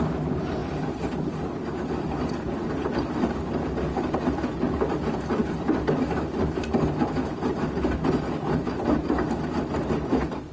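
LG front-loading washing machine in its main wash: the drum turns, tumbling wet laundry through the water with steady sloshing and soft patter. The drum stops about a second before the end, a pause between tumbling turns.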